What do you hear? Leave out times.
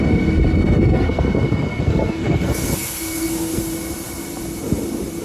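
Siemens class 183 Taurus electric locomotive passing close by, its wheels clattering and rumbling over the rails.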